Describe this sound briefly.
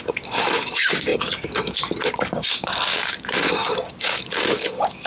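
Biting kernels off an ear of corn on the cob and chewing with the mouth close to the microphone: an irregular run of sharp crackles and clicks with wet mouth sounds.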